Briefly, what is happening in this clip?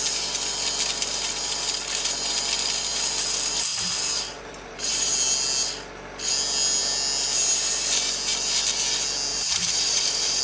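Small electric motor of a homemade miniature chaff cutter whirring steadily as grass stalks are fed in and chopped.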